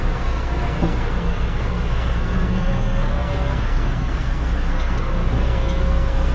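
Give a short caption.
New Holland 4030 tractor's diesel engine running steadily under load, heard from inside the cab, while it pulls a wheel hay rake through cut hay.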